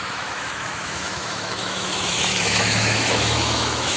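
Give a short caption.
A car driving past on the road.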